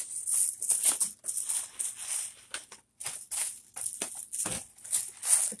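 Plastic packaging crinkling and rustling in short, irregular rustles as a wig is handled and taken out of it.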